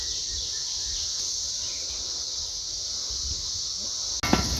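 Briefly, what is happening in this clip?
Steady high-pitched insect chorus.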